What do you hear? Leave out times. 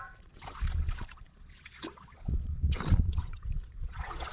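Water splashing and sloshing in an irregular run of surges as a man moves about waist-deep in a shallow stream pool, working a woven bamboo basket through the water.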